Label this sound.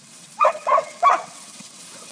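dog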